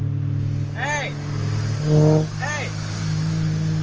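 Car engine running at a steady low cruise, heard from inside the cabin. Short voice calls rise and fall about a second in and again near three seconds, with a louder held tone just after two seconds.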